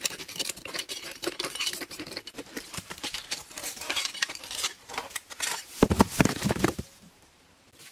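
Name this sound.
rock handling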